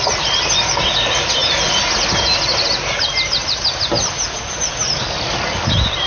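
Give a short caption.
A wooden spoon stirring and scraping a thick onion-tomato masala in an aluminium pot.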